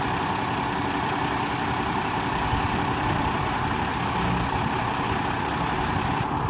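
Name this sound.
diesel engine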